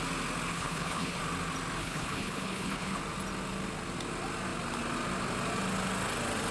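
Mercedes Unimog U400 fire truck's diesel engine running at low speed as the truck drives slowly past. It grows louder near the end as the truck comes close.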